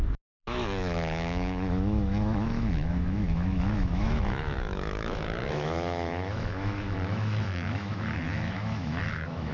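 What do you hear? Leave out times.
Motocross bike engines revving hard, their pitch repeatedly rising and falling with throttle and gear changes.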